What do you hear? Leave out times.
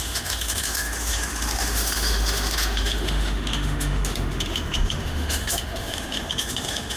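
Bassett-Lowke Enterprise live-steam model locomotive running on its track.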